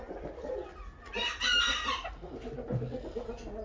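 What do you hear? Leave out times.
Roosters crowing several times, loud calls that fall in pitch at their ends. Between the crows there is a long run of rapid, rhythmic clucking.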